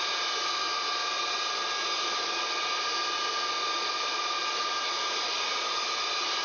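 The Boeing KC-135A's Pratt & Whitney J57 turbojet engines running steadily on a ground maintenance run after a phase inspection, heard from inside the cockpit as a constant whine with several fixed tones.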